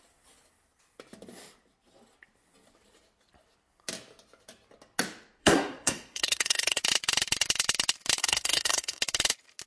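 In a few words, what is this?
hammer on metal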